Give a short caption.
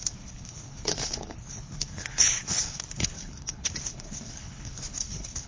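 A Boston terrier puppy chewing and gnawing a red rubber chew toy.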